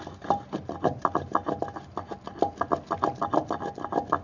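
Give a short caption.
Wooden pestle pounding soaked poppy seeds and raisins in an unglazed clay mortar.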